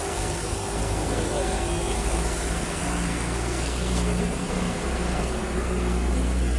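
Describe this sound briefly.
Small electric diaphragm water pump of a portable car-washing sprayer running with a steady hum, drawing water from a bucket through its suction hose.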